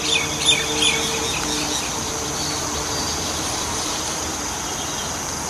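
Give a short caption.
Outdoor night ambience.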